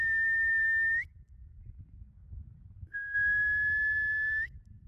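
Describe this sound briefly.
A person whistling loudly to call cattle.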